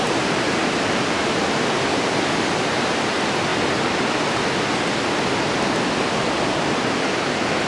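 Steady, even rushing of water pouring through a dam spillway.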